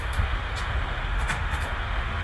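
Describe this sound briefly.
A few faint computer mouse clicks, spaced irregularly, over a steady low hum of room tone.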